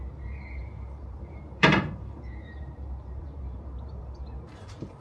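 A single loud, sharp knock about one and a half seconds in that rings out briefly, over a steady low hum that stops about four and a half seconds in.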